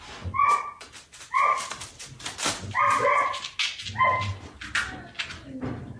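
A puppy barking in short, high yaps, about one a second, growing weaker near the end.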